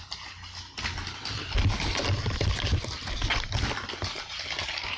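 Small battery-powered K'NEX Mario kart running along a plastic K'NEX track, with a steady motor hum and, from about two seconds in, a string of loud clattering knocks as it rattles over the track pieces.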